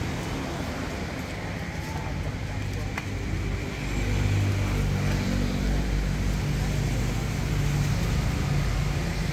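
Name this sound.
vehicle engine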